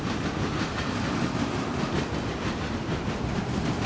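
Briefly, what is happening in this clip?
Loud, steady rolling of freight cars (boxcars and tank cars) passing close by on a mixed freight train, with the wheels clacking continually over the rail joints.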